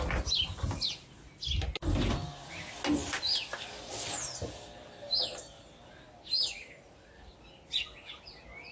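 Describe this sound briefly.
Small birds chirping in many quick, short calls, over irregular knocks and clunks of handling a plastic canister and tools at a metal workbench.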